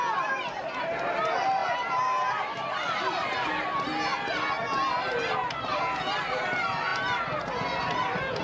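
Many voices calling and talking over one another from players and spectators at an outdoor soccer game, with no single voice clear.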